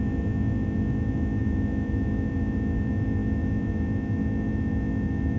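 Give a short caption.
Airbus A330-300 jet engine at climb power, heard inside the cabin: a loud, steady low rumble and hum with a thin, steady whine above it that doesn't change.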